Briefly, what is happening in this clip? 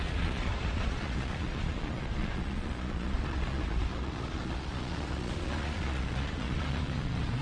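Steady hiss of rain and car tyres on a wet city road, over a low rumble.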